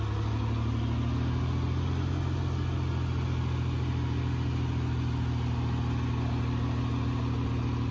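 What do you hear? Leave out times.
A Komatsu D20A bulldozer's diesel engine runs steadily at working speed.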